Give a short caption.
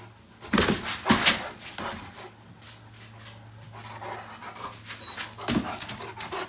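Great Danes panting and scuffling in rough play with a puppy.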